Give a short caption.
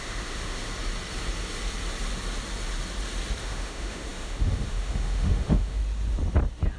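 Steady rushing noise of storm wind and tyres on a rain-soaked, partly flooded road.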